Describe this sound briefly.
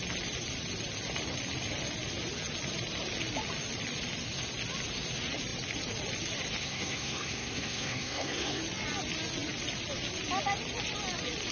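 Splash pad water jets spraying steadily, a continuous hiss of falling water, with children's voices faint in the background.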